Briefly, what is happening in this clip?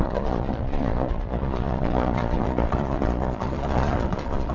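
Large four-wheeled metal communal bin rolled over cracked, uneven paving, its castors and steel body rattling and clattering without a break. A refuse truck's diesel engine runs low underneath.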